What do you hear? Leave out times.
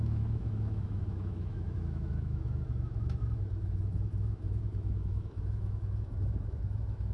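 A 1982 DeLorean DMC-12 driving, its PRV V6 engine running with steady low road rumble, heard from inside the cabin.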